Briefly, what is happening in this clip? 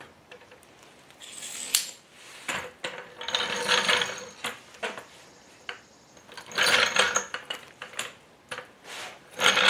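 Steel floor jack being positioned and its handle fitted under a car's rocker seam: a sharp click and several bursts of metal clanking and rattling.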